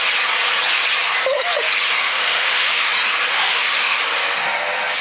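Vacuum cleaner running steadily, a loud rush of air with a thin high whine, as its brush nozzle is drawn over a cat's fur.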